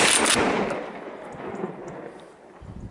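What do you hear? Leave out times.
Hunting rifle shots with a long echo rolling back off the hillsides after each.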